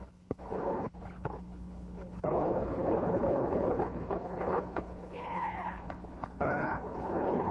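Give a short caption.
On-camera sound of old VHS skate footage: indistinct voices of people at the spot and sharp clacks of skateboards, over a steady electrical hum from the tape.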